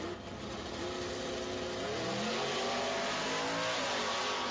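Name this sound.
race car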